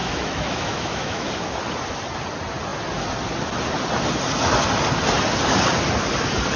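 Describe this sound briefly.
Sea waves washing against shore rocks, a steady rushing noise that swells and eases.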